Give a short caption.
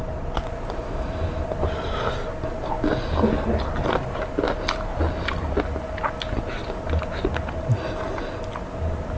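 A person chewing chicken and rice.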